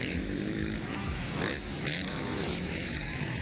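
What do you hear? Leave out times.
Motocross dirt bike engine revving hard, its pitch rising and falling as the rider works the throttle over the track's jumps.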